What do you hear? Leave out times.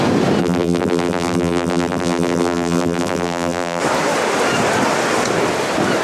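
Heavy storm surf breaking and churning against a sea wall, with wind buffeting the microphone.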